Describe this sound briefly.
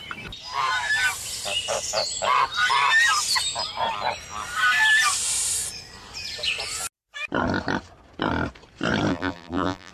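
Cattle mooing: two long moos.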